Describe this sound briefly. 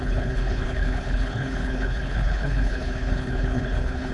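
Pushback tug's engine idling steadily.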